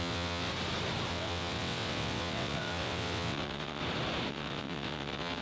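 Steady, loud din of a car assembly plant floor: machinery and ventilation making a constant rushing noise, with a few faint squeaks in it.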